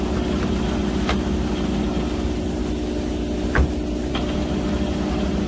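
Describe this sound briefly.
Veneer stitching machine running with a steady motor hum while veneer sheets feed under its stitching head. A few sharp clicks break in.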